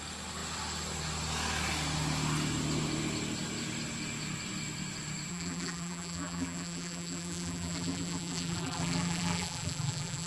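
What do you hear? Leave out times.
Steady high-pitched insect drone, with the engine sound of vehicles passing on a road swelling and fading several times.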